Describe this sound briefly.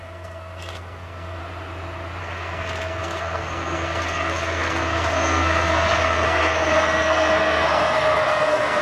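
Passenger train running close by, its carriage wheels clattering over the rails.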